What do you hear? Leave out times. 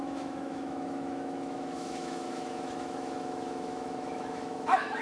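A vessel's engine drones steadily with a few held tones.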